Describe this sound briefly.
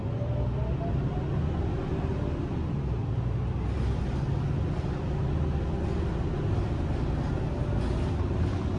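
Scania K230UB bus engine pulling under load, heard from inside the cabin.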